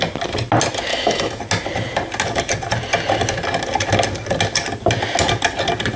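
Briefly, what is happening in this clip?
Small clicks and taps from hands handling the plastic and metal parts of a laser engraver's carriage.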